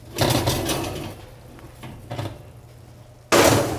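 A cast iron skillet scraped off a wall oven's metal rack, a couple of light knocks, then the oven door shut with a sudden loud bang near the end: a little racket.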